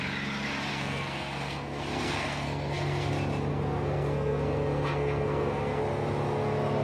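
Tree-service brush chipper's engine running steadily at working speed while branches are fed into it, a deep even drone that grows a little louder from about two and a half seconds in.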